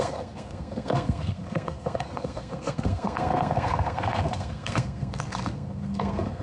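Trading-card hanger box and card pack being handled: scattered light taps and clicks of card stock with some rustling, and one sharper click about half a second in.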